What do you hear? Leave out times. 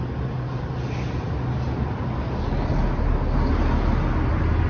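Motor vehicle running in road traffic: a steady low engine hum with road noise.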